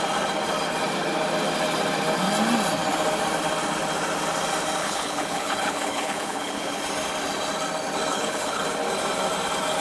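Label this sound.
band saw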